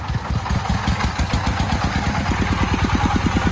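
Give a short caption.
Single-cylinder diesel engine of a loaded công nông farm truck running as it drives slowly, with an even beat of firing strokes.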